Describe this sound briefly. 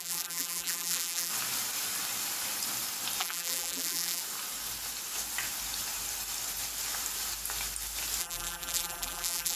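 Coated chicken strips dropped into hot oil, sizzling as they deep-fry.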